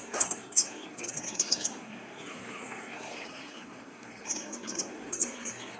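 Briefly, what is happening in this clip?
A jilguero (a finch kept as a caller bird) singing: long runs of quick, high twittering chirps in bursts, with short pauses between phrases.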